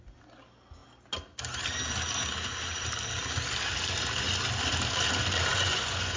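Electric hand mixer switched on with a click about a second in, then its motor running steadily as it beats eggs in a glass bowl. The motor's whine steps up in pitch a couple of seconds later, and the beaters knock against the glass a few times near the end.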